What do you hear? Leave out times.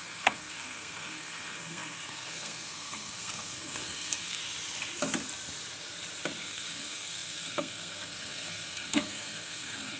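Raw banana chips deep-frying in olive oil with a steady sizzle, while a metal spoon stirs and lifts them, knocking now and then against the pan.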